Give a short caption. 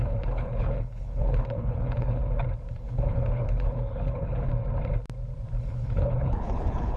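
Wind rushing over the microphone of an action camera on a moving mountain bike, mixed with the bike's tyres rolling on asphalt.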